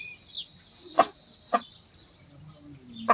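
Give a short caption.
Aseel rooster giving short, separate clucks, singly and in little groups of two or three, with gaps between.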